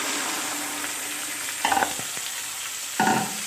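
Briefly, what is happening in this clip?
Green peas dropped into hot mustard oil in an aluminium kadhai.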